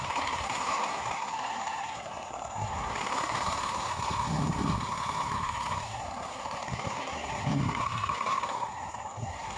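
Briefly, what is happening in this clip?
3-metre sendaren kite hummer strung with plastic film (mika), droning loudly from the kite overhead.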